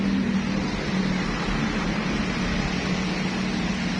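Steady low mechanical hum over a constant noisy background, with no distinct events.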